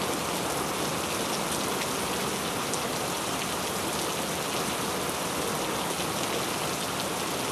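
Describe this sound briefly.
Steady, even hiss like rain or rushing water, unchanged throughout.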